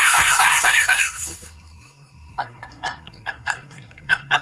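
A man laughing hysterically: loud, rapid peals of laughter, then after a brief pause a run of short, high squeaky laughs about four a second.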